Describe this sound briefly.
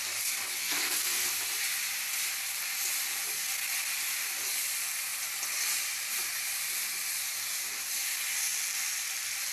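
Young jackfruit and potato pieces sizzling in oil in a kadai, with a steady hiss.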